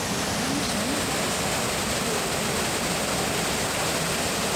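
Muddy floodwater pouring over a farm pond's overflow and cascading down its earthen wall, a steady rushing that grows a little louder about a second in. The pond is full to overflowing after heavy rain.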